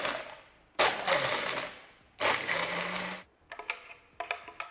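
JTC heavy-duty blender crushing ice into a mocha frappe, heard as three loud bursts of about a second each. Near the end comes a run of small knocks and scrapes as the thick frappe is poured from the jar into a plastic cup.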